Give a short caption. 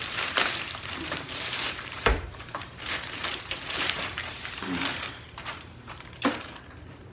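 Clear plastic bag crinkling and rustling as a robot vacuum is pulled out of it.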